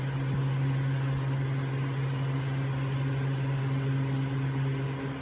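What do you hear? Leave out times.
Steady low mechanical hum of an aerial ropeway's machinery while a cabin runs on the line toward the station.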